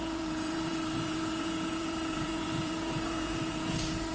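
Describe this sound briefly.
Common-rail injector test bench running a Denso injector flow test.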